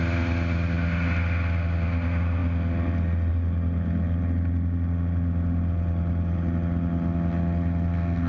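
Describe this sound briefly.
Lycoming piston engine and propeller of an aerobatic monoplane running steadily at high power, heard close up with airflow rushing over the microphone.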